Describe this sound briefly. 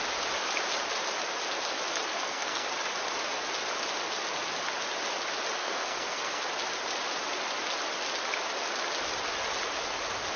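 Steady heavy rain falling, an even hiss of drops.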